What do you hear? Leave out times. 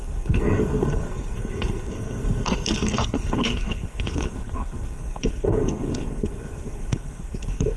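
Scuba regulator breathing heard through an underwater camera housing: bursts of exhaust bubbles gurgling.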